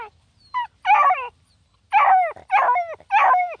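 Black and tan coonhound puppies yelping, about six short calls in quick succession, each falling in pitch.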